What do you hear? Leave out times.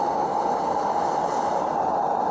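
Gas flame heating a homemade aluminium-melting furnace, burning with a loud steady rush.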